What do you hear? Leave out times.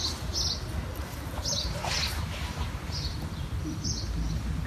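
Small birds chirping in short, high notes at irregular intervals, over a steady low rumble of outdoor background noise.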